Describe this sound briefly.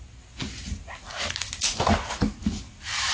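Hardcover board book being handled and closed: a quick cluster of soft clicks and knocks from the stiff pages and cover coming together.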